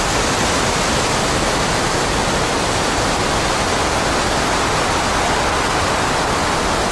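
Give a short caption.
Forest ambience.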